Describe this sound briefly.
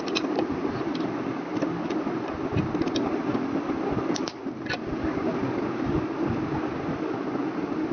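Plastic building bricks clicking sharply a handful of times as they are pressed together and handled, over a steady background drone.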